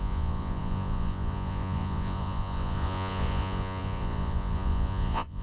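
Steady low rumble of a shuttle's engine and road noise heard from inside the moving vehicle, with one sharp click near the end.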